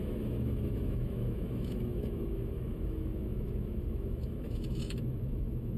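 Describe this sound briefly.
2012 BMW 135i's N55 turbocharged straight-six heard from inside the cabin, pulling through the gears at speed.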